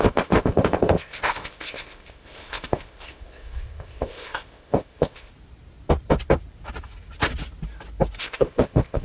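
Dry-erase marker drawing on a whiteboard, played sped up: a faint, irregular run of short squeaks and taps, one for each stroke of the letters and axis ticks.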